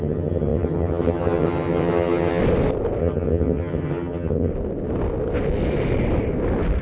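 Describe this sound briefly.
Strong wind rushing and buffeting over a skydiver's camera microphone during the descent: a loud, steady, rough rush of air.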